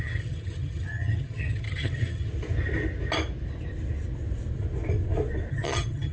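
A few faint, sharp clinks, the clearest about three and six seconds in, with brief high chirps and a low steady rumble underneath.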